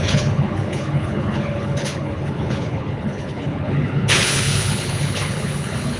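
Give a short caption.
Inside a Mercedes-Benz Conecto O345G articulated diesel bus under way: steady engine drone with a whine that rises and falls, and rattling from the cabin fittings.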